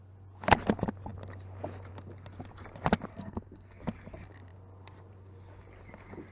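Clicks and knocks of a spinning rod and reel being handled close by, the loudest about half a second in and another about two and a half seconds in, with a faint steady hum underneath.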